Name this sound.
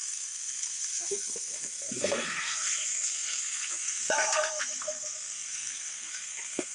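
sizzle and utensils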